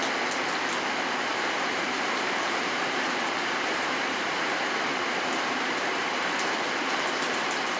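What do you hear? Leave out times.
Steady rain falling: an even, constant hiss with faint, scattered drop ticks.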